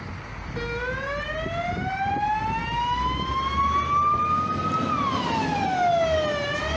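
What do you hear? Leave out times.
Fire engine's siren on a wail, rising slowly and dropping quickly over and over, over the low rumble of the truck's engine, loudest as the truck passes and fading as it drives off.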